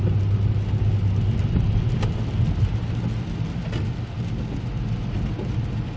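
Hyundai Equus sedan driving on a wet road, heard from inside the cabin: a steady low hum of engine and tyres under a wash of rain and spray hiss, with the windscreen wipers sweeping. A couple of short sharp clicks stand out partway through.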